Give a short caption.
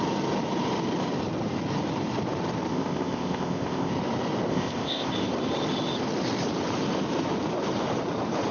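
Motorcycle engine idling with a steady beat.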